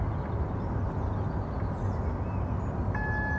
North Manchester - 7 Hours Later Alarm Still Bleeping
An alarm still ringing over 7 hours later.